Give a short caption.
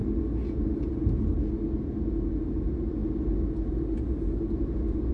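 Car driving at speed on a paved highway: a steady low rumble of engine and road noise.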